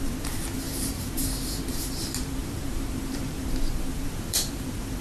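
Hands handling over-ear wireless headphones: a few faint rustles, then a single sharp click of a button pressed on the earcup about four and a half seconds in, over a steady low hum.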